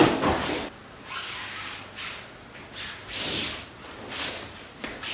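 A thrown partner's body slaps down on tatami mats in a breakfall just after the start. It is followed by the rustle of cotton practice uniforms and bare feet sliding on the mats as the throw is repeated.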